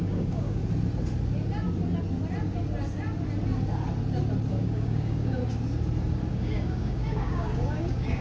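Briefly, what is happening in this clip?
Inside a Volvo B290R city bus under way: a steady drone from the engine and the road.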